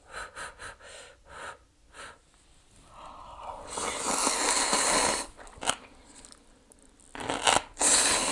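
Close-up eating sounds: a few short crunchy chewing sounds, then long, loud slurps of instant noodles, one starting about three and a half seconds in and another near the end.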